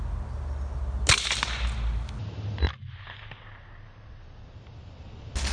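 A single suppressed .22 LR shot from a Ruger pistol fitted with a SureFire suppressor: one sharp crack about a second in, much quieter than an unsuppressed gunshot.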